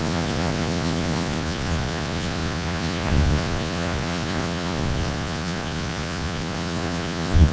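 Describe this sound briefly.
Heavy rain falling steadily in a hailstorm, with several low thumps and rumbles.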